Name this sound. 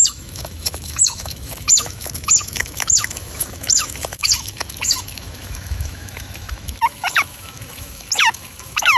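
otter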